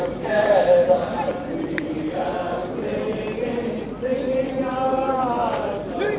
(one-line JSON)
{"title": "Occupy Vienna, Heldenplatz", "date": "2011-10-15 12:30:00", "description": "100 people singing together on Heldenplatz.", "latitude": "48.21", "longitude": "16.36", "altitude": "177", "timezone": "Europe/Vienna"}